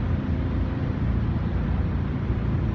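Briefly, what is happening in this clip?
Steady outdoor urban background noise: an even, low rumble with no distinct events.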